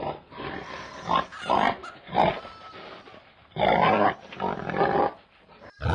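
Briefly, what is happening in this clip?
Domestic pigs grunting in a run of short grunts.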